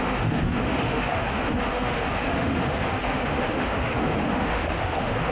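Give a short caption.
Steady road and wind noise from a moving vehicle cruising at speed: an even rumble and rush with no sudden events.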